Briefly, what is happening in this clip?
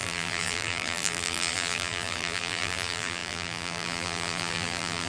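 Beef and carrot stew simmering in a nonstick pan: a steady bubbling hiss.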